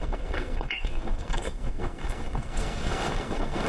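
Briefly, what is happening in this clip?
Close-miked wet chewing and mouth clicks of someone eating raw seafood, many short sharp clicks over a steady low rumble.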